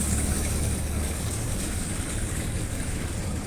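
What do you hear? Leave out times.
Engines of a large river tanker-barge passing close by: a steady low drone.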